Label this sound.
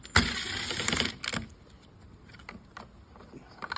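cordless drill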